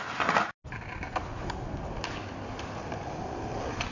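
Skateboard wheels rolling over concrete, a steady rumble with a few light clicks. The sound cuts out for an instant under a second in.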